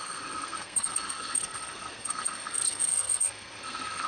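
Light metallic clicks and clinks, a few each second, like small steel parts being handled, over a faint steady high tone.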